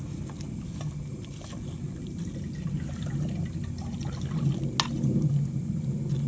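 Broth, mushrooms and buckwheat simmering in a Swedish army mess kit pot over its burner: a low, steady bubbling that grows a little louder in the second half. A single light click of metal on the pot about five seconds in.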